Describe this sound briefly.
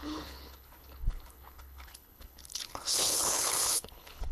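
Close-miked slurping of sauced somen noodles.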